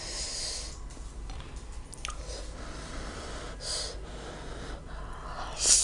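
A person eating very spicy cheesy noodles draws in air in three hissing rushes, the last and loudest near the end.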